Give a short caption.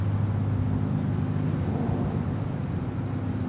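Bulk carrier's engine.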